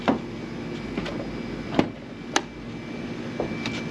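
A few sharp knocks and clicks, three of them louder, over a steady background hum.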